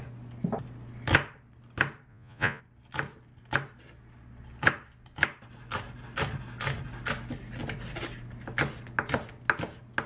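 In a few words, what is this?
knife chopping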